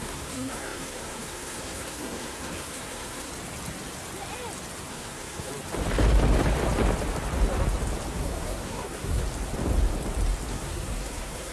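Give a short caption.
Heavy rain pouring steadily.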